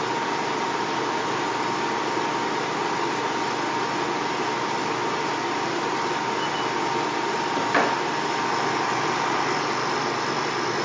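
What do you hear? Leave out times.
Opened-up portable room air conditioner running.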